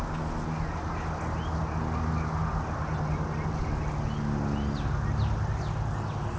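Outdoor ambience: a steady low hum like distant traffic, with short faint bird chirps scattered throughout.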